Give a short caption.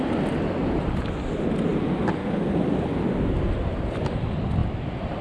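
Wind noise on the microphone over the wash of sea waves, with a few light clicks.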